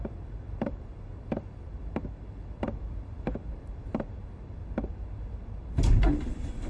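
Footsteps on a wooden floor, about one and a half steps a second, followed about six seconds in by the loudest sound: a heavy wooden double door being unlatched and opened, with a knock and a short rattle.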